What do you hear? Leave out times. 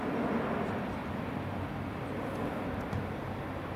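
Embraer KC-390 jet transport's twin IAE V2500 turbofans heard in flight as it banks through a display turn.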